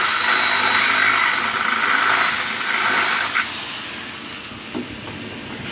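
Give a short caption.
Corded electric drill running in long spells, drilling into the car's sheet-metal body for rivnut holes.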